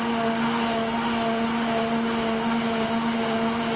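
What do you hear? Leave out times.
Apiesse Rotopress 2C silage bagger running steadily while chopped maize is tipped into its hopper, with the engines driving it running: an even, unchanging machine hum with a strong low tone over a steady rushing noise.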